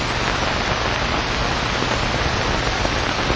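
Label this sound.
film hiss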